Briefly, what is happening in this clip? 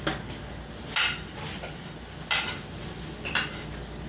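Metal spoon clinking and scraping against a plate and the rim of a karahi as ground spices are scraped into the hot oil: about nine sharp clinks.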